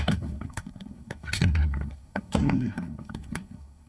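Pliers clicking and scraping against a small aluminium retaining ring on a starter-solenoid copper contact as it is pried off: irregular sharp metallic clicks, over a steady low hum.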